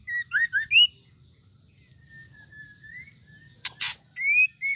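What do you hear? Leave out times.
Female white-rumped shama giving its ketrekan chatter.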